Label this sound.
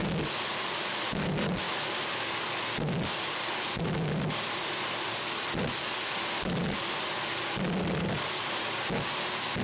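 turbine engine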